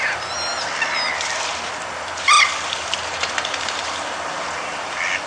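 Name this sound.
waterfowl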